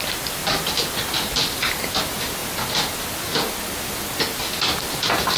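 A cat's claws catching and scratching on a carpeted climbing board and a hanging rope as it climbs: a faint, irregular series of short scratches and taps.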